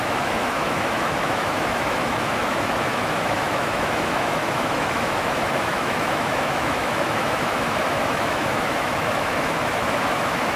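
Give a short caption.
Creek water rushing and churning over boulders in small rapids: a steady, even rush with no breaks.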